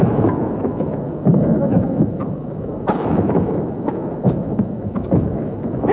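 A badminton doubles rally: a shuttlecock struck hard by rackets about once a second, sharp hits over steady arena crowd noise. The crowd noise swells loudly near the end.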